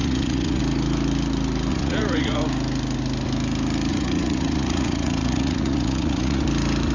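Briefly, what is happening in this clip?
Honda HS80 snowblower's small engine running steadily after its carburetor was cleaned.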